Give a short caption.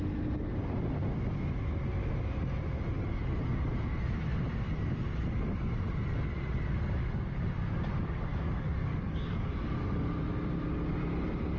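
Motorcycle riding at road speed: wind rushing over the camera microphone in a loud, steady roar, with the bike's engine droning underneath at times.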